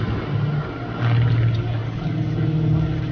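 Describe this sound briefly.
Game Bird GB1 aerobatic plane's six-cylinder Lycoming engine and propeller running hard overhead.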